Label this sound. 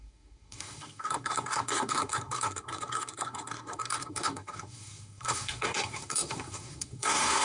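drill press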